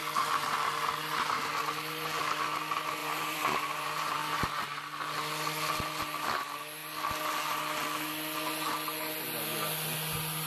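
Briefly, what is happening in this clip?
Corded angle grinder rigged as a pole-mounted grass trimmer, running with a steady high whine.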